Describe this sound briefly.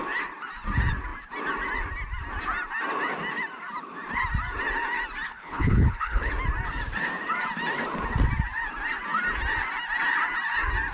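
A large flock of snow geese calling overhead, a dense, unbroken chorus of honking and yelping.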